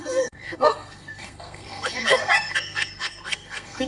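A baby's long crying wail ends about half a second in. From about two seconds in, a baby giggles in a run of quick, high-pitched bursts.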